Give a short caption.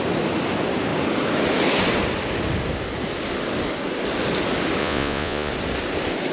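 Gulf surf washing onto the beach with wind buffeting the microphone.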